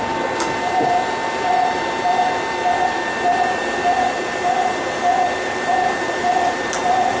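Oar-shaft wind-resistance test rig: an electric motor turning a long oar shaft on a turntable at a slow 30 RPM. It gives a steady faint hum with a soft pulse repeating almost twice a second, and a couple of light clicks.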